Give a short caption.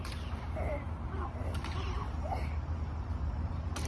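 Two lightsaber blades clashing in a duel.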